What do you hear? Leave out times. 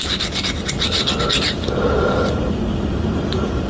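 Small steel parts of a model steam locomotive's crosshead and slide bar clicking and scraping against each other as they are handled.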